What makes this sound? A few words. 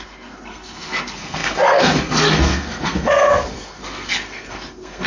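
puppy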